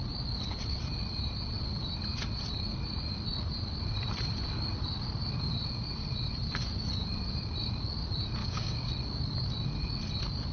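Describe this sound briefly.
A faint night insect chorus: a steady high cricket trill.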